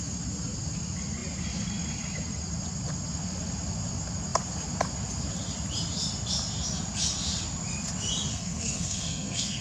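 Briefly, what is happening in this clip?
Insects, crickets or cicadas, keep up a steady high-pitched drone.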